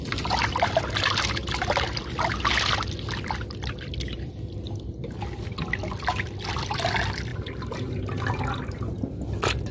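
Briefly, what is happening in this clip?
Water splashing and dripping in a metal basin as raw chicken pieces are washed by hand, lifted and squeezed so the water runs back off them.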